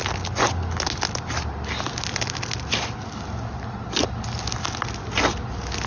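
Pink slime being pressed and squeezed by hand, giving irregular crackles and sharp pops, a couple of them louder than the rest.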